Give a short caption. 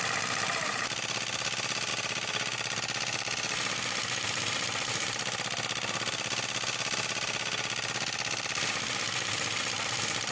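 A two-wheel walking tractor with a front sickle-bar mower cutting standing wheat: its small engine runs steadily under a fast, even pulsing chatter.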